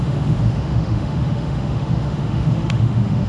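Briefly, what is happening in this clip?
Tram running, heard from inside the car: a steady low rumble.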